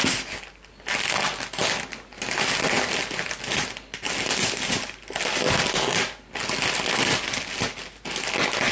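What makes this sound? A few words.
packaging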